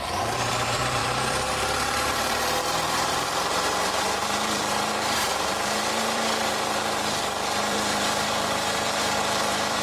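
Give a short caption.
Ford F-250 turbo-diesel V8 revved hard in a burnout, its rear tyres spinning on the pavement and making smoke.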